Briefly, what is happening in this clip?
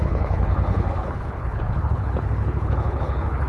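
Low, fluttering rumble of wind buffeting the camera microphone while riding, with a few light clicks over it.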